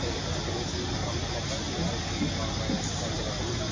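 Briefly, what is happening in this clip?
Insects keeping up a steady, high-pitched drone, with faint voices of people some way off.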